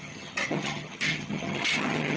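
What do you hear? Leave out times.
A crowd of Shami goats jostling in a pen: scattered sharp knocks and scuffs from hooves and bodies bumping against one another and the pen.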